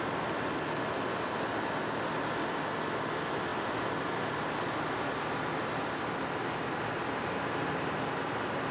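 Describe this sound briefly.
Steady rushing noise aboard a moving riverboat: water moving past the hull and air over the open deck, with a faint low hum underneath, unbroken throughout.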